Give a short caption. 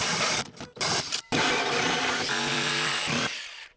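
Cordless drill spinning a large hole saw through a wooden cabinet bottom to cut holes for pipes and conduit.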